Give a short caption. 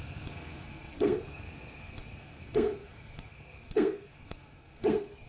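Night ambience of crickets chirping steadily.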